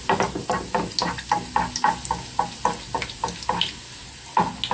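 A slotted spatula splashing hot frying oil over a gordita in a skillet to make it puff up, in quick repeated strokes about four or five a second. There is a short break about four seconds in.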